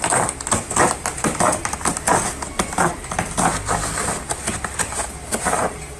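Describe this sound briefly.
A ginger Munchkin cat clawing a corrugated cardboard scratching board.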